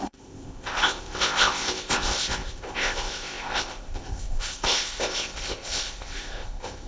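A cat digging in granular litter in a plastic litter box, its paws raking and scattering the granules in a run of irregular scrapes.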